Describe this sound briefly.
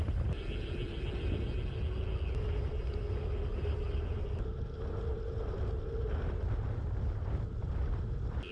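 Wind buffeting the microphone and the rumble of bicycle tyres on asphalt as a gravel bike rolls along at speed.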